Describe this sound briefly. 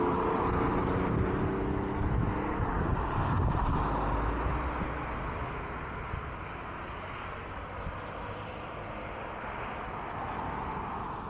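Road traffic on a multi-lane city road.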